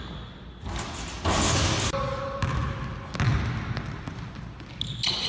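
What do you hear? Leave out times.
Basketball bouncing on a hardwood gym floor, the knocks echoing in the hall, with a few short high squeaks.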